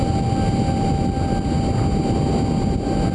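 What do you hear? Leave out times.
Electric ducted fan of an FF-22 foam RC jet, heard from a camera on the airframe.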